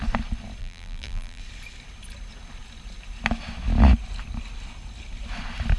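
Water splashing and slapping against the hulls of a Dart 18 catamaran under sail, over a low rumble of wind on the microphone, with a few knocks, the loudest about four seconds in.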